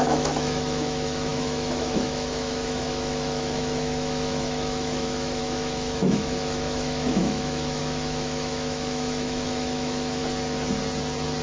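Steady electrical hum and hiss with a few scattered thumps, the loudest about six seconds in.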